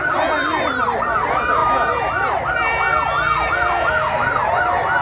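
Vehicle sirens in a fast yelp, rising and falling about four times a second, more than one sounding at once, from the cars of a slow motorcade.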